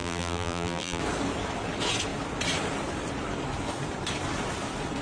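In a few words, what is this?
wok stirring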